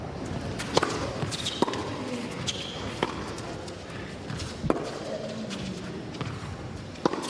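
Tennis rally: about seven sharp knocks of the ball off the rackets and the court, roughly a second apart, with brief high shoe squeaks on the court surface between them.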